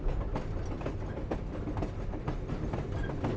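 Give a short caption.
Grand Canyon Railway steam train rolling along: a steady rumble of wheels on the rails, with frequent clanking and clicking from the cars and a few short squeaks.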